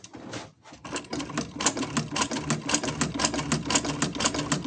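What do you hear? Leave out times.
Adler shoemaker's sewing machine stitching through folded cloth.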